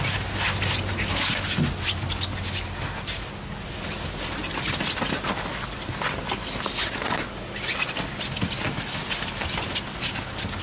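Four-week-old Pembroke Welsh Corgi puppies scrabbling and padding about on a fabric sheet: a scatter of soft scratches, rustles and small clicks from paws and claws, with one sharper tap a little before seven and a half seconds in.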